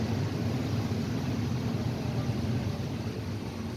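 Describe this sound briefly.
Passenger train rolling along a station platform, heard from inside the carriage: a steady rumble of wheels on rails and running noise.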